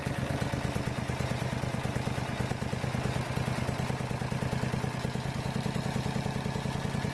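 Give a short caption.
Briggs & Stratton Vanguard V-twin engine on a riding lawn tractor running at a low, even speed.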